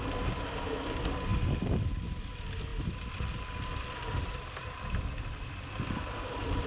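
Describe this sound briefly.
Work truck driving: engine and road noise with a steady whine running under it.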